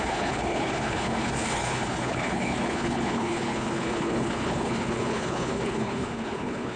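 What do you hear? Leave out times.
Volvo FE 300 recycling truck.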